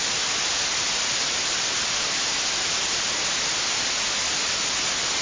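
Loud, steady analog static hiss, heaviest in the high end, unchanging throughout.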